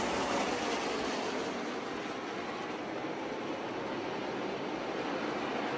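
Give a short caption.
A field of NASCAR Xfinity Series stock cars' V8 engines running at speed around a short oval, a steady loud mass of engine noise.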